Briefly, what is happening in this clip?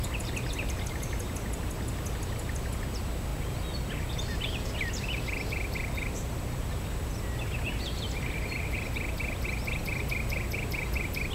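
Birds calling over a steady low background rumble: several long, rapid trills of evenly repeated notes, with short chirps in between and faint, very high fast-pulsing calls.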